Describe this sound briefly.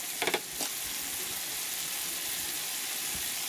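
Eggplant and minced pork in a sticky sauce sizzling in a frying pan while a wooden spatula stirs them. The sizzle grows steadily louder.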